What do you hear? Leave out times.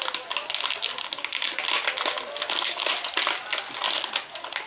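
Packaging crinkling and crackling as it is handled, in irregular clusters of quick crackles.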